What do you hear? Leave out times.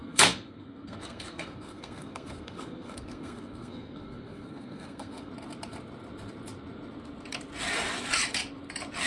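Irregular knocks and scrapes of tools and metal on a steel sheet.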